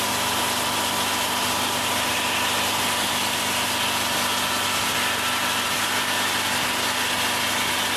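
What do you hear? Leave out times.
Detroit Diesel engine and the running Frick circular sawmill it drives, with a steady mechanical hum and a spinning-blade whir.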